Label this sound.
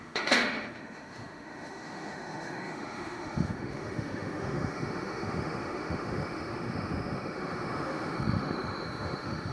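cutting torch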